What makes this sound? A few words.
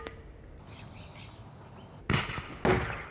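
air pistol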